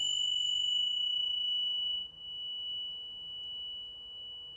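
A pair of tingsha (small Tibetan hand cymbals) struck together once, then a long, clear, high ring that fades slowly; the brighter overtones die out after about two seconds.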